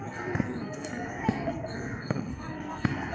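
Overlapping shouts of kabaddi players and onlookers during a raid, broken by sharp smacks about once a second.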